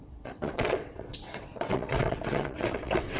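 Light, irregular clicks and knocks of a radiator and its fan being handled and set down into an engine bay, parts tapping against one another as they are lined up.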